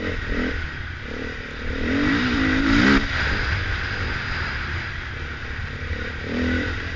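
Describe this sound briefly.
Enduro motorcycle engine heard from on board, revving up and down again and again as it rides a rough dirt trail, with clattering and sharp knocks from the bike going over stones and ruts.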